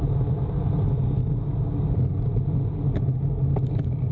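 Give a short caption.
Steady wind noise buffeting the microphone of a handlebar-mounted camera on a road bike descending at speed, mixed with the hum of tyres on asphalt.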